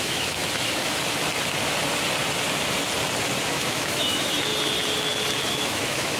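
Steady hiss of rain falling, with a faint high tone heard briefly about four and a half seconds in.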